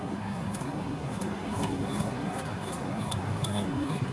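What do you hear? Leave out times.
A steady low machine hum runs under faint, scattered light clicks from small metal carburetor parts being handled as the brass main jet and emulsion tube is turned out by hand.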